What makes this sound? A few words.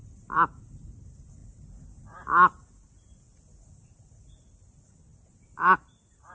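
crow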